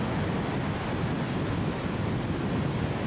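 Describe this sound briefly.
Ocean surf washing onto a sandy beach in a steady rush.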